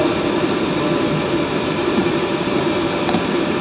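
Steady machine hum with a hiss, and one faint click about three seconds in.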